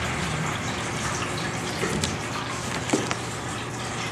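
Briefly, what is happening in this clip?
Pet drinking fountain's water trickling steadily over a low pump hum.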